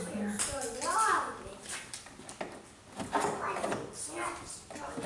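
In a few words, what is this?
door panel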